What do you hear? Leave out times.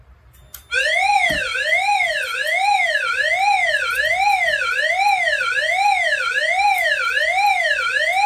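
An agent-release pull station's handle snaps down with a sharp click.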